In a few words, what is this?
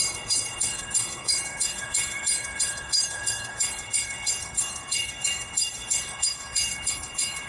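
crossing bell, train horn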